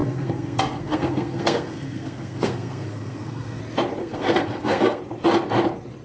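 Steel roller-wheel hinge of a folding door being turned and shifted by hand, giving short irregular metal scrapes and rubs, coming quicker in the last two seconds.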